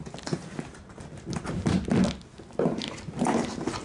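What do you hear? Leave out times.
Cardboard shipping box being opened with a set of keys: the keys scrape and cut through the packing tape, with sharp clicks and knocks and cardboard rustling.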